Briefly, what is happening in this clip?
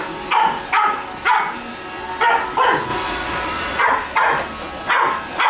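Pug puppy barking over and over, dozens of sharp, high-pitched barks in quick runs broken by a few short pauses. A robot vacuum cleaner runs with a faint steady hum underneath.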